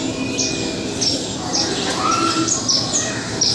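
Small birds chirping: a series of short, high chirps that each fall quickly in pitch, about two a second.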